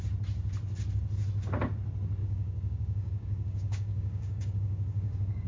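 A steady low hum, with a few light clicks and one short sound about two seconds in.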